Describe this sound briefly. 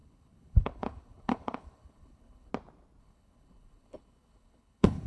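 Aerial firework shells going off.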